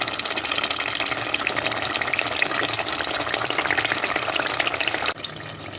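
Chicken breast pieces sizzling in hot oil and spice paste in a cooking pot as they are browned in the masala: a dense crackling hiss that drops abruptly to a quieter hiss about four and a half seconds in.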